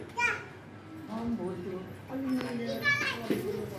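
Household voices: a child's high-pitched calls about half a second in and again near the end, over adults talking quietly. A short sharp click comes a little past halfway.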